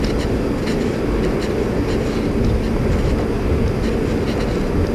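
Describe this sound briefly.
Steady low rumble of wind and handling noise on a body-worn action camera's microphone while walking, with faint scattered ticks.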